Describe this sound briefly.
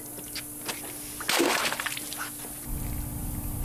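Crappie being put into a wire-mesh fish basket hung in the water off the dock: a couple of quick splashes and rattles.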